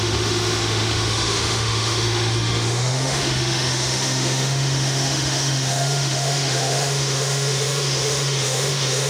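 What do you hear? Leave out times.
John Deere farm tractor's diesel engine working hard under load as it pulls a weight-transfer sled down the track.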